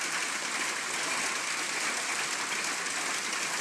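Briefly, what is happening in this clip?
Hailstorm.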